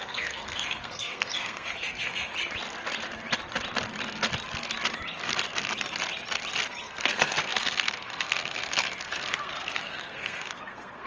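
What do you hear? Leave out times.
Polythene sheet rustling and crinkling in many quick crackles as it is handled and pressed flat with a steel plate over potato papad dough.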